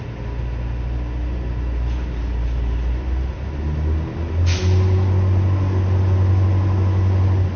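Garbage truck's diesel engine running steadily, with a short sharp air-brake hiss about four seconds in, after which the engine note grows louder and holds.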